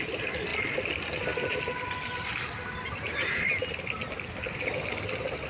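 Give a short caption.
Domestic geese dabbling their bills in a shallow dish of water and grain: a steady run of small wet clicks and splashes.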